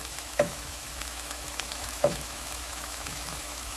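Chopped onions sizzling in oil in a non-stick frying pan, a steady crackling hiss as a wooden spatula stirs them. Two brief louder sounds cut in, about half a second and two and a quarter seconds in.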